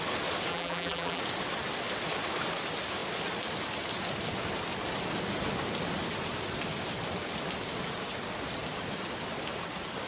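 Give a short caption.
Steady rain ambience: an even, unbroken hiss of rainfall.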